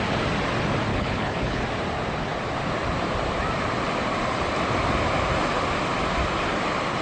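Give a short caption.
Steady wash of ocean surf, an even rushing noise with no breaks.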